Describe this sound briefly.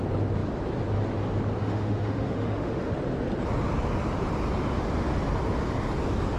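Steady rush of river current.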